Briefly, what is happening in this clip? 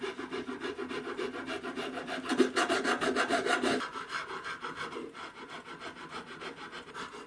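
Flat metal file rasping across a flintlock pistol's wooden stock in quick, continuous back-and-forth strokes, shaping the wood.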